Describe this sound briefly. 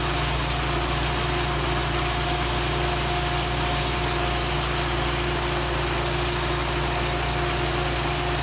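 Belarus MTZ-82 tractor's diesel engine running steadily at a constant speed, loud and even throughout, with a steady whine on top that drops out and returns a few times.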